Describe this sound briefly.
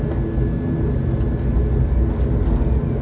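ATR 72-600's Pratt & Whitney PW127M turboprop engines and propellers droning at taxi power, heard inside the cabin. It is a steady hum of several held low tones with a faint thin whine above it, over a low rumble.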